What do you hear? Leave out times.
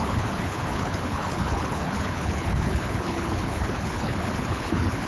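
Heavy rain falling, a steady dense hiss of downpour.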